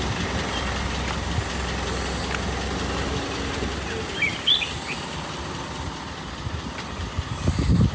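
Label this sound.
outdoor ambience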